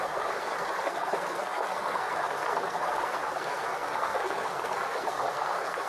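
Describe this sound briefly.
A waterfall on a creek.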